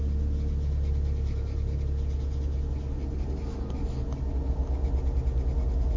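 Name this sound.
coloured pencil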